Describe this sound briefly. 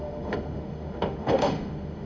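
A few scattered light knocks and clunks.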